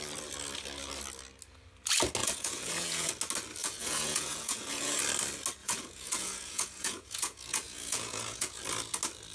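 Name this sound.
spinning top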